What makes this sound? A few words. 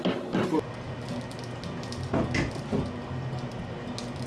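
kitchenware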